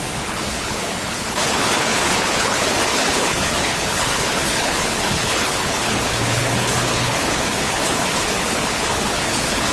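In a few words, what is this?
rain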